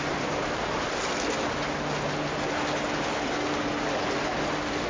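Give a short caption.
Wind rushing and gusting on the microphone over open water.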